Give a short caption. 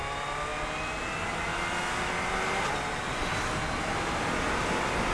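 Stock 2022 Suzuki Hayabusa's inline-four engine pulling in gear, its pitch rising steadily as the bike gathers speed. Under it is the hiss of tyres on a wet road and wind rush.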